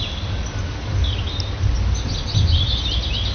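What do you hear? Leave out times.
Small birds chirping in short calls and quick trills, over a low steady hum.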